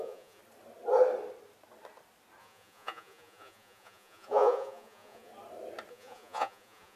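Peeled boiled eggs set one at a time into a clay pot, giving a few light knocks. The loudest sounds are short loud calls, one at the start, one about half a second in and one about four seconds in.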